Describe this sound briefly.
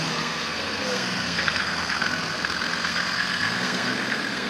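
Off-road 4x4's engine running under load in a deep mud pit, its pitch rising and falling as the driver works the throttle.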